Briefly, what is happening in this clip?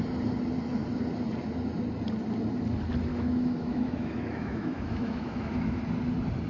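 Supercharged Rotax 300 three-cylinder engine of an aluminium jet boat running steadily at speed on the water.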